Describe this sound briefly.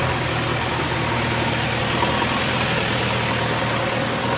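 Tractor's diesel engine running steadily.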